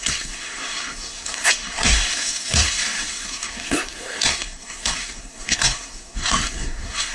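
Footsteps pushing through forest undergrowth: a string of sharp cracks and thuds, about one to two a second, unevenly spaced.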